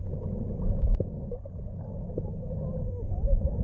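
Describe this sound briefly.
Muffled underwater rumbling and gurgling of moving water, heard through a camera held under the surface while snorkeling.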